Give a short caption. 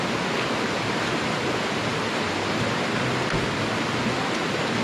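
A steady rushing noise, like running water or wind.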